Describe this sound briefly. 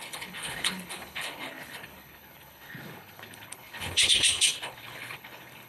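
Budgerigars chattering and chirping.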